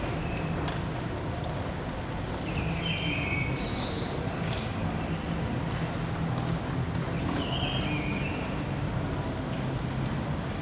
Carrer de Joan Blanques, Barcelona, España - Rain18042020BCNLockdown
Raw field recording made from the window during the COVID-19 Lockdown. Rain and sounds from the city streets and the neighbours. Recorded using a Zoom H2n.
Catalunya, España